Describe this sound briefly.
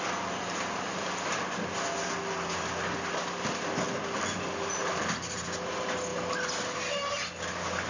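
Bobcat 753 skid-steer loader's diesel engine running steadily under load as it tears into a wooden shed, with scattered cracks and knocks of splintering wood and corrugated sheet metal being pushed about.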